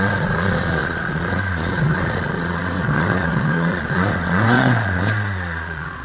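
Dirt bike engine revving up and down over and over at low speed, loudest about five seconds in, then easing off near the end.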